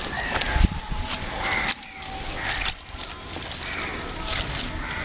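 Short high animal calls, a second or so apart, over a steady outdoor hiss and low rumble.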